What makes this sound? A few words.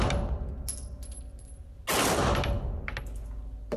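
pistol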